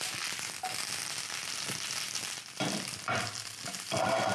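Squash shoots sizzling in a hot frying pan as they are tossed in the pan. About three seconds in and again near the end there are louder scrapes as the pan is set back down and slid on the gas stove's cast-iron grate.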